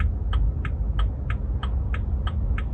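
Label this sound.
turn signal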